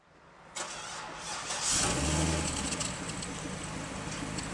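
Chevrolet Corvette C6's 6.0-litre LS2 V8 on its stock exhaust starting up: a short crank, then the engine catches with a loud flare about two seconds in and settles into a steady idle.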